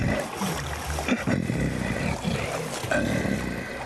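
Adult male western lowland gorilla giving a low, rough, gurgling rumble, a little gurgle that is his first sign of being friendly toward the man before him.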